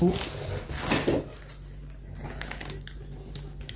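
Large diamond-painting canvas and its plastic cover film rustling and crinkling as the canvas is rolled and shifted across a wooden table. The rustle is loudest about a second in, followed by a few faint crackles.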